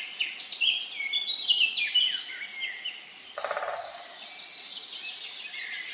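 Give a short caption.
Dense chorus of small songbirds chirping and singing, many birds overlapping.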